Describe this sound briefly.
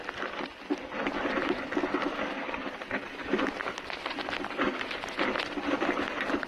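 Mountain bike rolling fast down a dirt trail: tyres crunching over loose dirt and dry leaves, with frequent sharp rattles and knocks from the bike over bumps.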